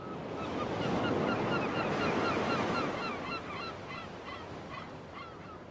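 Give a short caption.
Ocean surf washing on the shore, fading in from silence.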